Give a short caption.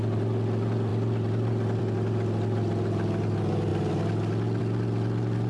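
Mega mud truck's engine heard from inside the cab, running steadily at one pitch.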